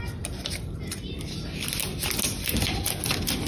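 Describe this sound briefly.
Clear sticky tape being handled and cut with scissors on paper.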